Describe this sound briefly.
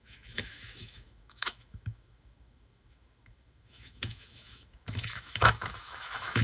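Paper stickers being peeled from their backing sheet and pressed and rubbed down onto a paper planner page, in three bursts of rustling and scratching with light sharp taps.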